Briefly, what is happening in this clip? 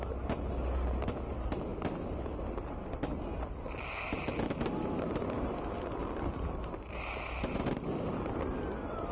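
New Year fireworks display going off continuously, many sharp pops and bangs over a low rumble, with crowd voices.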